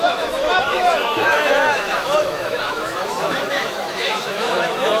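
Many people's voices talking and calling out over each other: indistinct crowd chatter around the cage.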